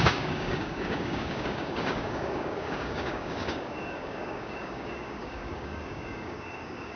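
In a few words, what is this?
passenger train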